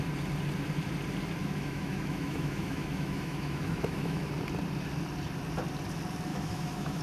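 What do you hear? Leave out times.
Steady low mechanical hum, like a motor running.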